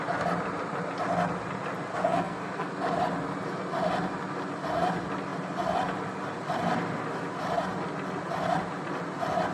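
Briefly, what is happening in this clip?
Horizontal milling machine running, its arbor-mounted gear cutter cutting teeth into a steel gear blank. A steady machine hum.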